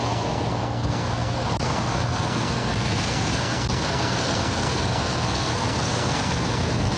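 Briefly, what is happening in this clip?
Wind rushing over the microphone of a moving vehicle, with a steady engine drone underneath that fades somewhat in the later part.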